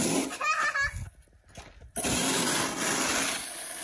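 Snow shovels scraping wet, heavy snow across concrete, in two long strokes with a short pause between. The snow is wet and sticks to the cement, so the blades grind along the pavement.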